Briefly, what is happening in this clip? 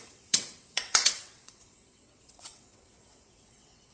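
Metal kitchen utensils and cooking vessels clinking and clattering: a few scattered light knocks.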